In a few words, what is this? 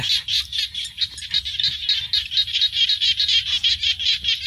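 frogs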